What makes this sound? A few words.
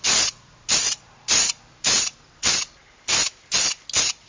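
spray can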